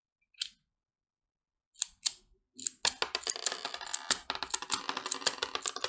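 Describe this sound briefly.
Small metal parts of a 1:2 scale alloy Beretta M92A1 toy pistol being handled. There are single sharp clicks.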